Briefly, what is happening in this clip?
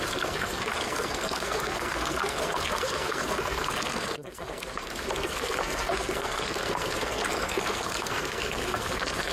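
Steady rushing of running water, like a flowing stream.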